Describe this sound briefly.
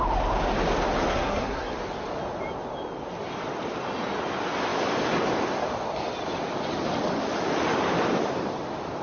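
Ocean surf, waves swelling and breaking in slow surges, with wind.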